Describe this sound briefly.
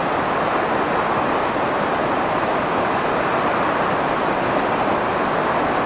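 Shallow mountain river rushing steadily over stones, an even, unbroken noise.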